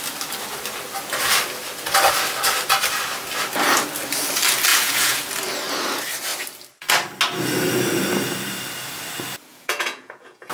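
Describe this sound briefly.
Hands rolling and pressing ice cream in crushed digestive biscuit crumbs in a metal baking pan: irregular rustling and scraping of the crumbs with light knocks against the pan.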